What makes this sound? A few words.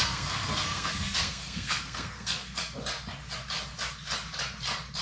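puppies nursing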